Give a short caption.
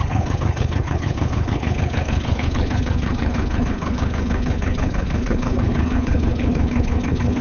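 Small compact farm tractor's engine idling steadily.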